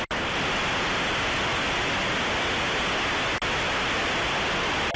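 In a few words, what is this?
radio static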